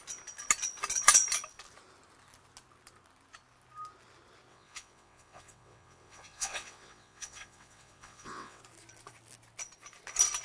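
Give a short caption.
Grade 70 steel logging chain clinking and rattling against the puller's steel handle as it is cinched into the locking notches and the lever is worked.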